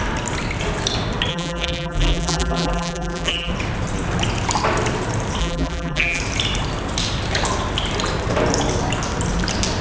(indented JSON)
{
  "title": "Veterinario, Punto Franco Nord, Trieste, Italy - drops on barrels",
  "date": "2013-09-11 15:40:00",
  "description": "former stables building and veterinary, Punto Franco Nord, Trieste. drops falling from the ceiling into a feeder and on empty barrels.\n(SD702, AT BP4025)",
  "latitude": "45.67",
  "longitude": "13.76",
  "altitude": "3",
  "timezone": "Europe/Rome"
}